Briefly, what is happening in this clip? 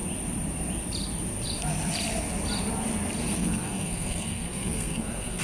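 Outdoor ambience: a steady high-pitched insect drone.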